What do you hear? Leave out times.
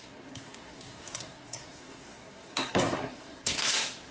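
Light metallic clicks and taps at a compound bow's cam as the draw-length screw is refitted into a new hole.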